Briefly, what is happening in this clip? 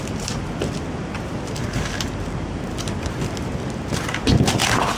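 Handling sounds of jute twine being worked by hand: intermittent rustling and snipping.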